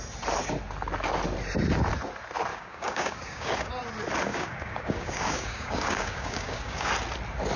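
Footsteps on snow and dry brush: a series of steps, roughly one every half second to second, as someone walks along the fence line.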